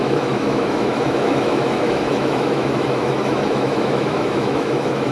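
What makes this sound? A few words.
rifle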